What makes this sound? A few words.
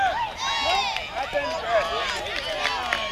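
crowd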